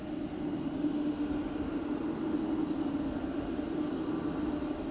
Sound effects > Vehicles
A tram passing by in Tampere, Finland. Recorded with OnePlus Nord 4.